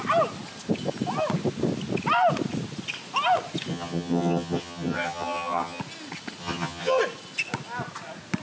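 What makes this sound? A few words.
ping pong ball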